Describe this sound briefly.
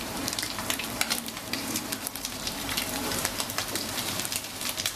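Coated chicken pieces sizzling in shallow oil in a frying pan: a steady frying hiss with frequent small pops and crackles as the pieces are turned with chopsticks.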